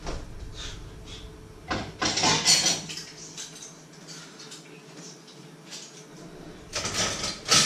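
Dishes and pots clattering as they are handled at a kitchen sink: a few clinks about half a second in, a louder burst of clattering around three seconds, and another burst near the end.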